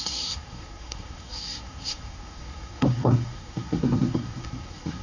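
A mini electric screwdriver (MINI ES121) whirring for about a second as it backs a screw out of the water flosser's plastic casing. A few light clicks follow, then two loud knocks about halfway through and a short clatter of knocks as the tool is put down on the wooden table and the parts are handled.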